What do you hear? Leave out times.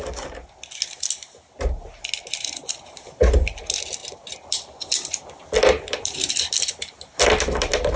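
Small clicks and scrapes of .22 LR cartridges being pressed one by one into a Walther P22 pistol magazine, with several dull thumps in between.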